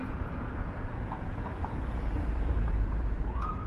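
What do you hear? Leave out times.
City street traffic noise.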